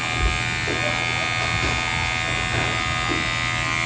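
Electric pet clippers buzzing steadily while a dog's fur is trimmed.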